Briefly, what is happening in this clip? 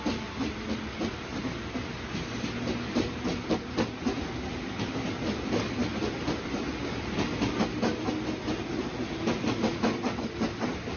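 JR 205 series electric commuter train passing close by.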